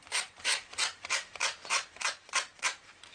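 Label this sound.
sanding sponge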